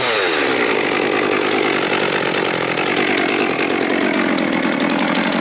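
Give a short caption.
Small two-stroke top-handle chainsaw, a Holzfforma G111 (a Chinese clone of the Stihl MS200T), being revved.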